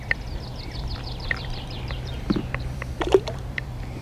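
A small songbird singing: a rapid run of high, quickly falling notes, about five a second, for about two seconds, with a few single chirps. Soft clicks of hands handling fishing line and hook come in near the middle.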